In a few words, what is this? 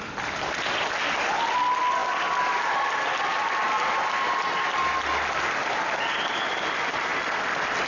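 applause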